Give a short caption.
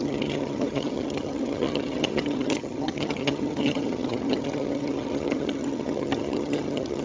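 Model train running steadily along the track, a continuous low rumble and whir of its motor and wheels with occasional light clicks, heard from on board.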